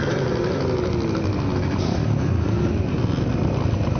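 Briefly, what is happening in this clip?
A crowd of small scooter and pit-bike engines running at close range, idling and revving, their pitch rising and falling now and then.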